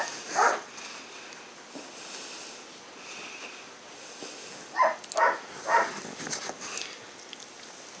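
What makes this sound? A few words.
dog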